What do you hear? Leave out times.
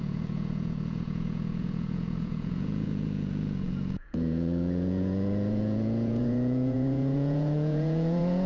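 Motorcycle engine heard from a helmet-mounted action camera while riding, with road and wind noise: steady running.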